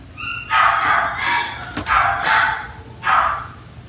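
Pet dog barking, three or four barks about a second apart.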